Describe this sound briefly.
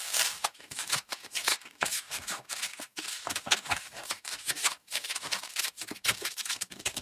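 Hand rubbing and scraping on a workpiece, like sanding, in irregular strokes.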